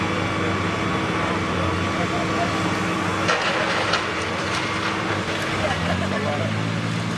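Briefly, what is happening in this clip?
An engine running steadily under a haze of noise.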